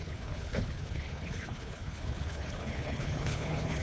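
Traffic noise from a jam of stationary vehicles: a steady low rumble of idling engines, with a short knock a little under a second in. Over the last second one nearby engine's idling hum comes through more clearly.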